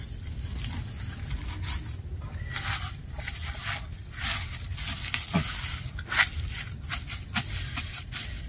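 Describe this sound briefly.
Packing tape being pulled off the roll and torn, in quick irregular rips and crinkles over a low steady hum.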